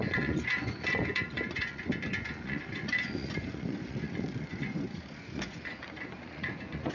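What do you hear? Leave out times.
Bicycle rolling over a wooden plank boardwalk: the tyres rumble and knock irregularly across the planks while the bike rattles.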